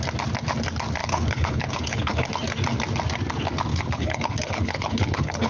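Two-horse cart rolling along an asphalt road: a steady low rumble of the wheels, with hooves clopping and the harness chains and drawbar clinking and knocking throughout.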